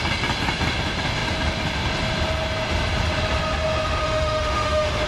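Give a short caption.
Freight wagons (tank cars, gondolas and boxcars) rolling past close by: a steady rumble and clatter of wheels on the rails.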